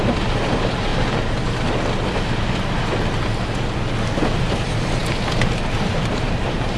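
Gale-force wind blowing on the microphone over rough, choppy lake water: a steady, dense rush.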